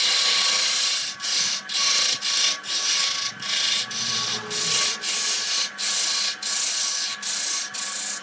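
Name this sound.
wood lathe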